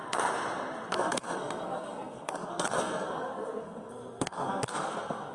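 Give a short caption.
Balloons from a balloon-sculpture dragon being popped by a crowd.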